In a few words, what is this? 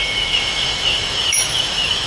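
bell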